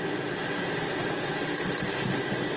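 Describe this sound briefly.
Steady fan-like hum of a kitchen appliance, with occasional scrapes and taps of a spatula stirring sauce in a nonstick pan.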